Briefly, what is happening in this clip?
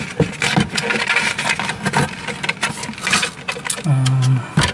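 Hands taking apart the plastic housing of a 3D printer.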